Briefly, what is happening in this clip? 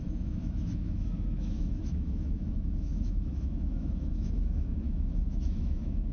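Metro train running with a steady low rumble.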